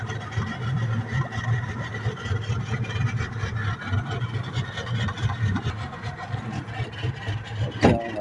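Small fishing boat's engine idling with a steady low hum, and a single knock about eight seconds in.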